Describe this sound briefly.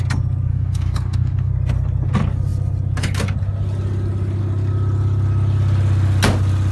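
Honda TN-V kei truck's 360 cc two-cylinder engine running.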